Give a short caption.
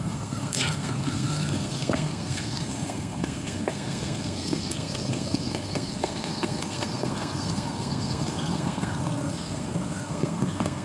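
Hoes chopping and scraping into soil, irregular knocks and scrapes as a trench is dug by hand.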